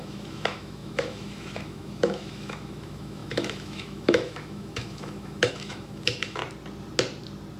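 Metal spoon knocking and scraping against a clear plastic mixing bowl while scooping out crumbly oat topping, a dozen or so irregular sharp taps about once a second.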